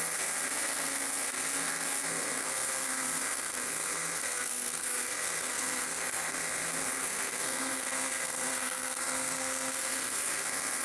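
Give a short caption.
Motor and propeller of a Zagi flying-wing RC plane heard from on board in flight.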